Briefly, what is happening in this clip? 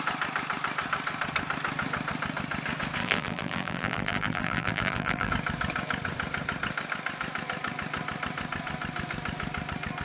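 Kubota RT140 single-cylinder diesel on a two-wheel walking tractor, running steadily under load as it pulls a plow through paddy mud.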